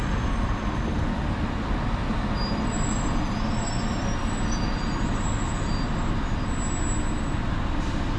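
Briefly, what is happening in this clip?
Steady traffic and road noise of a car driving through city streets.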